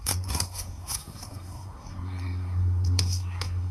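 Dell laptop keyboard keys clicking irregularly under a baby's hands, several quick clicks in the first second and a few more later, over a steady low hum.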